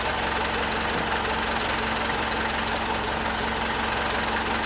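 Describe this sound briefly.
Engine idling steadily and close by, with an even, unbroken running sound.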